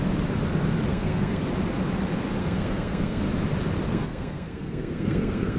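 Steady rush of running water from a waterfall stream, a low, even noise that dips for about a second near the end.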